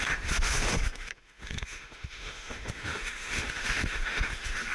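Wind and water rushing past a racing catamaran's deck camera, with rubbing and thumps as something brushes over the camera in the first second, then a few sharp knocks on the deck and netting.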